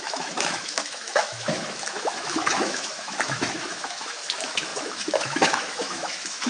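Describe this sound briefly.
Lake water sloshing and slapping against the sandstone walls of a sea cave, a steady wash broken by many irregular sharp splashes.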